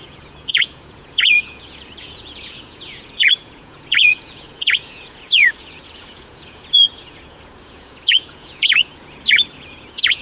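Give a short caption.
Diuca finch singing.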